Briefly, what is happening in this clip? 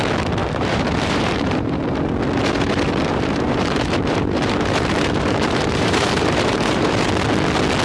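Heavy wind noise on the microphone of a small motorcycle riding at speed, with the engine's steady hum underneath.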